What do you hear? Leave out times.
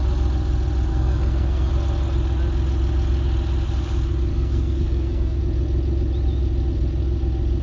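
An engine running at idle.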